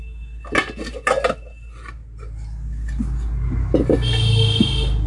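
Steel spoon scraping and knocking against a metal cooking pot while stirring a thick onion paste, with sharp clinks about a second and a second in. A louder metallic rattle of utensils follows about four seconds in.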